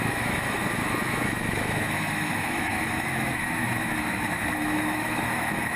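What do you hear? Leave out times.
SK modified race car's small-block V8 running hard at racing speed, heard up close from a camera mounted on the car, with steady wind noise over it.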